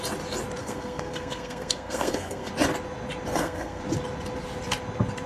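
Mouth sounds of eating braised sheep's head meat off the bone: wet sucking, chewing and lip smacks in a string of short, irregular clicks, over a faint steady hum.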